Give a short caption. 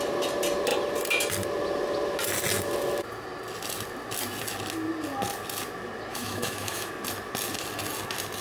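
Stick-welding arc crackling and sizzling as the electrode burns onto steel channel, with frequent sharp pops.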